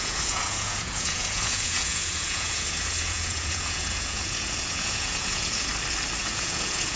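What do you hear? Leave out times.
Steady hiss of water spraying from a pistol-grip garden hose nozzle onto potted trees, over a low steady rumble.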